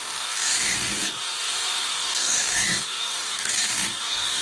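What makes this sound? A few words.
angle grinder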